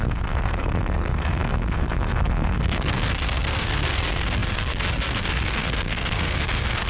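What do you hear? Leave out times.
Harsh noise wall: a dense, unbroken wall of distorted static with a heavy low rumble.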